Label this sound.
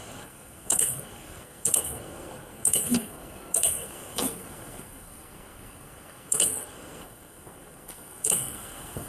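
computer clicks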